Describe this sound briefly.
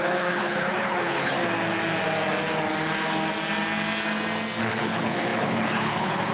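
Several IMCA Sport Compact race cars' four-cylinder engines running hard together, their pitches rising and falling against each other as the cars go through the turns.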